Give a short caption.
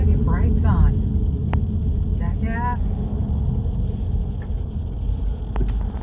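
Road and engine rumble of a moving car heard from inside the cabin: a steady low drone, with a few light clicks and brief snatches of quiet voice.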